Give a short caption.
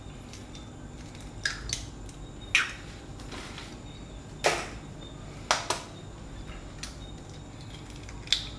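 Chicken eggs being cracked into a bowl one after another.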